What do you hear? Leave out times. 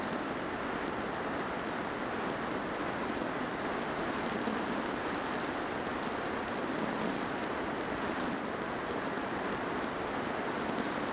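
Steady rush of airflow over the onboard camera's microphone on a Firstar 2000 V2 FPV glider in flight.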